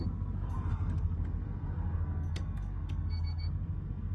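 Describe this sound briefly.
A steady low mechanical hum while AdBlue is pumped from a dispenser into a truck's tank.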